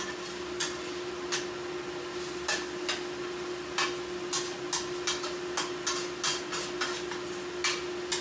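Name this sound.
kitchen utensils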